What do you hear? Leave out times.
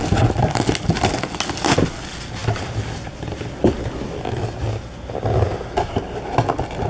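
Plastic shrink-wrap being torn and crumpled off a cardboard trading-card box, an uneven run of crackles and crinkles.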